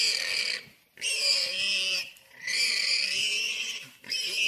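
Warthog squealing in distress as a leopard holds it: four loud, long, high-pitched squeals of about a second each, with short breaks between.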